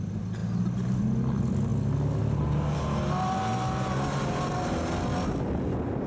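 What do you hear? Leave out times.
Ford Crown Victoria Police Interceptor's V8 engine revving hard, its pitch climbing and falling in several long sweeps as the car is driven fast in circles on dirt.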